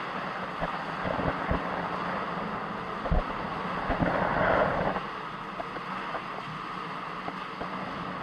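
Water rushing and churning through a turning Archimedes screw, heard from inside the screw at the water surface, with scattered knocks, the loudest about three and a half seconds in.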